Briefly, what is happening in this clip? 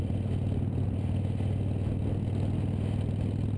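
Harley-Davidson Sportster 883's air-cooled V-twin engine running at highway cruising speed, under the rush of wind.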